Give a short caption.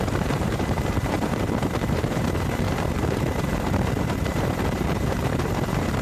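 Aircraft turbine engine running steadily: a continuous roar with a thin, steady high whine over it.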